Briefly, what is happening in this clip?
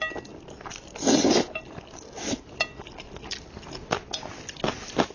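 Close-miked chewing of saucy mixed noodles and dumplings, with constant wet mouth clicks.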